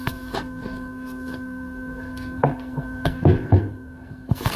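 Phone being handled up close: scattered clicks, then a few sharp knocks and thumps about three and a half seconds in, and a brief rubbing scrape near the end, over a steady electrical hum.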